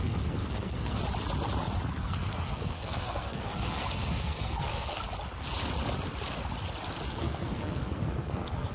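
Sea water lapping and splashing against concrete breakwater blocks, swelling a few times, with a steady wind rumble on the microphone.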